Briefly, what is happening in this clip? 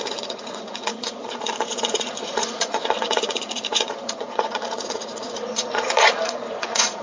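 Pliers working loose the metal hex nuts on an audio interface's jack sockets, with small metal nuts and washers clinking as they are set down on a tabletop: irregular sharp clicks and taps, a few much louder than the rest.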